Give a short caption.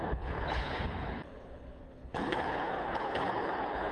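Squash being played: the ball knocking sharply and irregularly off racquets and the court walls, with sneakers squeaking briefly on the hardwood floor.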